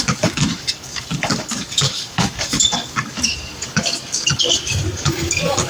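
Basketball game on an outdoor court: irregular thuds and taps of the ball bouncing and players' running footsteps, with faint distant voices.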